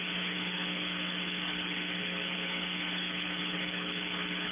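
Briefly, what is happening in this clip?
Steady electrical mains hum with a buzzy stack of even overtones over a band of hiss, from the wildlife camera's audio line.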